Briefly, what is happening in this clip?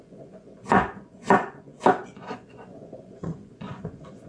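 Kitchen knife chopping cucumber on a wooden cutting board.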